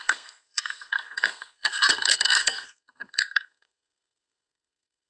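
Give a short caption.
Clicks and rattling knocks from the rifle and its night-vision scope being handled and swung.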